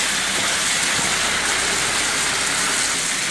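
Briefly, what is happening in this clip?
Steady noise of a vehicle driving on a wet, flooded road, heard from inside the cab: engine rumble under a hiss of tyres on water.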